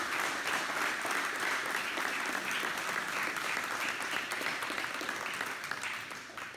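A small group of people clapping, a dense run of hand claps that dies away near the end.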